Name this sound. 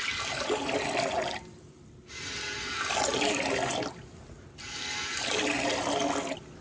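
milking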